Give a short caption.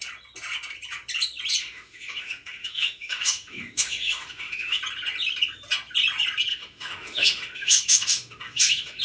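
Several pet budgerigars chirping and chattering without a break: a busy stream of short, high calls overlapping one another.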